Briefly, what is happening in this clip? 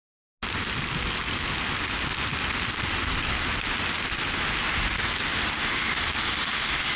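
Steady hiss of rain, with an unsteady low rumble underneath.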